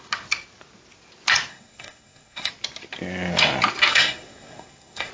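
Toy Cat dump trucks knocking and clicking against a glass tabletop as they are picked up and set down by hand: a few sharp knocks, the loudest about a second in. About halfway through, a person's voice makes a short, drawn-out sound, and another knock follows it.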